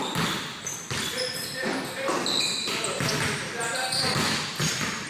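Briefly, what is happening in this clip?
Basketballs bouncing on a hardwood gym floor, repeated sharp impacts echoing in a large hall, with people's voices throughout.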